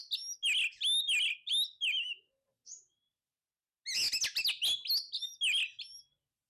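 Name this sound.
magpie-robin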